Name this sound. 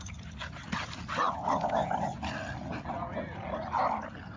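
dog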